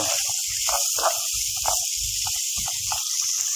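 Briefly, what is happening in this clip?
Sliced potatoes, onion and garlic sizzling in oil in a frying pan while a wooden spoon stirs them, scraping and clacking against the pan.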